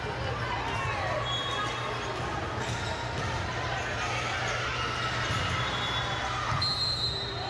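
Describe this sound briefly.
Busy indoor volleyball hall: many overlapping voices from players and spectators on several courts, mixed with the smacks of volleyballs being hit and bouncing, all echoing in the large hall over a steady low hum.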